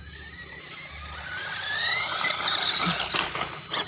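Electric motor and gear drive of a 1/18 PXtoys 9303 RC 4x4 truck whining, rising in pitch and getting louder as it speeds up. About three seconds in, its tyres crunch and clatter over gravel and small stones.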